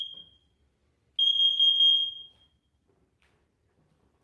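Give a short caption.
Plug-in carbon monoxide alarm sounding: a short high-pitched beep.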